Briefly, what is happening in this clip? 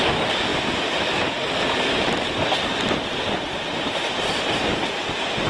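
Diesel-hauled passenger train running along the line, heard from an open coach window: a steady rumble and clatter of wheels on the track.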